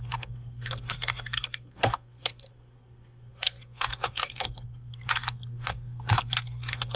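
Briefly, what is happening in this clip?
Typing on a computer keyboard.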